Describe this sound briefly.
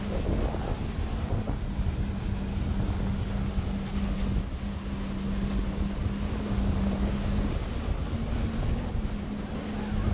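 Yamaha WaveRunner personal watercraft running at speed on the open sea: a steady engine drone under the rush of spray off the hull, with wind buffeting the microphone.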